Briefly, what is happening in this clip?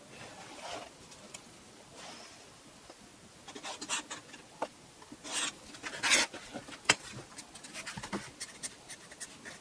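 A metal pen scratching lines along a steel ruler on kraft pattern paper, with paper rustling and short taps and clicks as the ruler is set down and shifted.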